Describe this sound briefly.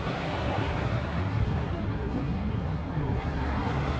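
Lake waves washing on a sandy beach in the wind, with wind noise on the microphone and a steady low hum underneath.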